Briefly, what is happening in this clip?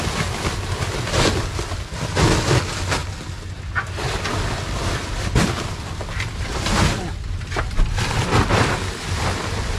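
Full feed sacks being lifted, dragged and set down. It is a run of rustling scrapes and dull thumps.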